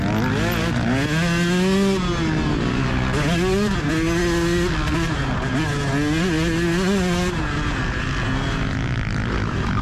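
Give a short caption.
Two-stroke motocross bike engine heard from the rider's helmet chin mount, racing hard with the throttle opened and closed over and over. Its pitch climbs and drops several times in a row as the rider accelerates, shifts and backs off into turns.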